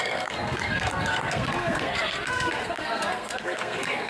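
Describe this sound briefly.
Spectators and teammates shouting and cheering encouragement to runners.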